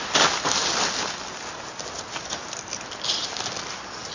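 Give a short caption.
Nylon tent fabric rustling and flapping as a tent is unrolled and its hoop pole lifted upright, with boots shifting on coarse sand.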